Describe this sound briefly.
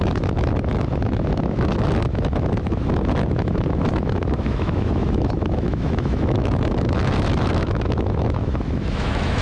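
Wind buffeting the microphone of a camera on a motorcycle riding at road speed, with the machine's engine and tyre drone underneath. Loud and steady throughout.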